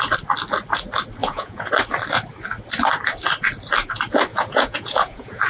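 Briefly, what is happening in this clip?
A person eating: rapid crisp crunches and wet chewing of mouthfuls of food eaten by hand, in quick runs with short pauses.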